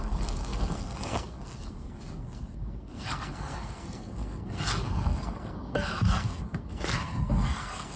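Cling film rustling off a glass bowl, then a plastic dough scraper scraping and rubbing soft bread dough away from the bowl's glass sides in several strokes, with a couple of soft thumps as the dough is turned.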